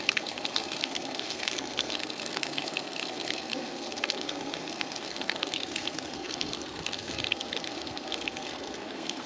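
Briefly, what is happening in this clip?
Asparagus sizzling in hot oil in a frying pan on a propane camp stove: a steady, dense crackle of fine pops.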